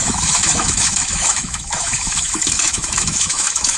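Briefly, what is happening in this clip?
Water splashing and trickling as live fish are handled in a net in shallow water and dropped into metal pots, with a few sharp knocks.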